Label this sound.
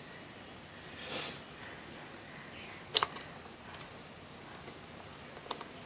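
brake drum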